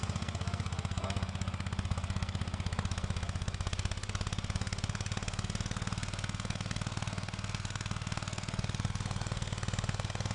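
Wheel Horse garden tractor's engine running steadily, driving a big belt-and-pulley cutoff saw blade while a log is pressed against it. The saw's clutch is slipping. The engine note shifts slightly about four seconds in.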